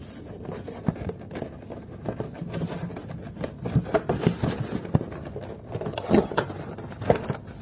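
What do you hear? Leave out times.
Cardboard toy packaging and a thin clear plastic blister tray being handled: scraping, crinkling and clicking in irregular bursts with quieter pauses between them.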